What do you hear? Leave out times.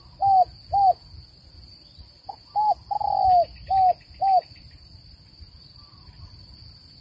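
Spotted dove cooing.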